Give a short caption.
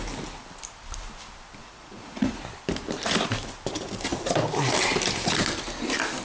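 A cardboard toy box being handled and opened.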